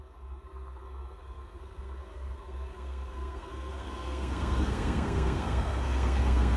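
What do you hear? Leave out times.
DSB MF (IC3) diesel multiple unit passing at speed.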